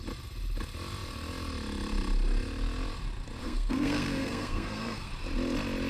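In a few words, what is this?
dirt bike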